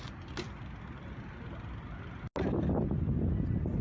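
Outdoor street ambience with steady traffic noise and a few faint clicks. About two and a half seconds in it cuts out abruptly, then gives way to a louder, rough rumbling noise.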